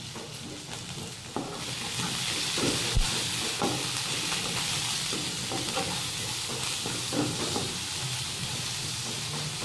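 Tomato wedges sizzling in oil in a nonstick kadai, the sizzle getting louder about one and a half seconds in. A wooden spatula stirs them, knocking against the pan a couple of times about three seconds in.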